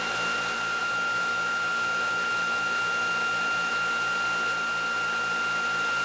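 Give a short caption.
Electric motor test rig spinning its rotor at steady speed: a constant high-pitched whine over a low hum.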